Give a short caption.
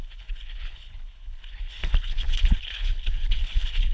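Commencal Meta HT hardtail mountain bike running fast down a rough, wet dirt trail: a steady rumble of wind buffeting the camera microphone and tyres on the ground, with sharp knocks and rattles from the frame and chain over bumps now and then.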